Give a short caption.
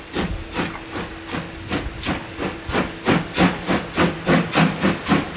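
Steam locomotive starting away, its exhaust chuffs coming ever faster until they blur together, with steam hissing.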